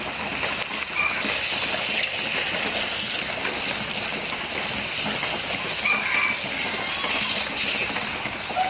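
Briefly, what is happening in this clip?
Chicken pieces sizzling and bubbling in hot spicy sauce in a metal wok, a steady crackling hiss. A few short calls sound faintly in the background.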